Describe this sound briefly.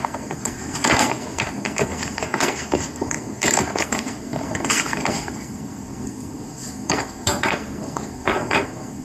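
Small plastic model-kit parts clicking and tapping together as they are handled on a workbench: irregular sharp clicks.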